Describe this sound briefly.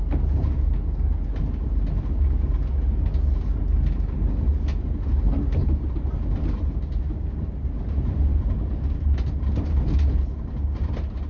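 Setra S 416 UL Business bus driving along, heard from inside the cabin near the front.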